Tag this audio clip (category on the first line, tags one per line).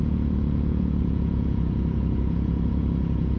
Sound effects > Other mechanisms, engines, machines
Ducati
Motorcycle
Supersport